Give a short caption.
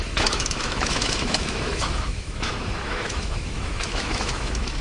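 Mountain bike riding fast down a dirt jump trail: wind rumbling on the bike- or helmet-mounted action camera's microphone over the hiss of tyres on dirt, with occasional knocks and rattles from the bike over the bumps.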